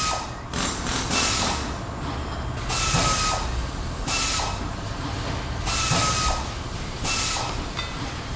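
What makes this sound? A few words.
air tool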